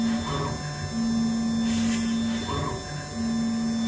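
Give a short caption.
Small CNC machine cutting a circuit board: the spindle motor switches on with a steady whine.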